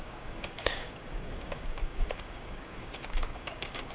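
Typing on a computer keyboard: a run of quick keystrokes at an uneven pace, typing out an email address.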